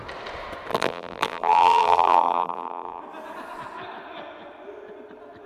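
Skateboard wheels rolling on a concrete floor, then two sharp board impacts about half a second in, followed by a loud cry that falls in pitch as the trick goes wrong and the skater is hurt. Faint voices and echo trail off afterwards.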